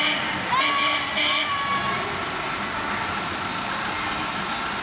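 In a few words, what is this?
truck convoy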